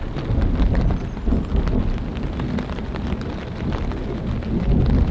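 Thunder rumbling low and long, coming in suddenly at the start and carrying on throughout, over steady rain pattering on a tarp.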